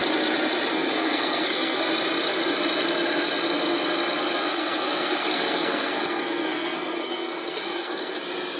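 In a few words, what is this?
RC truck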